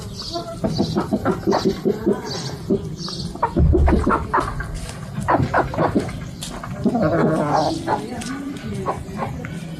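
Chickens clucking in quick runs of short notes, with a longer, rougher call a little past the middle. There is a brief low bump about three and a half seconds in.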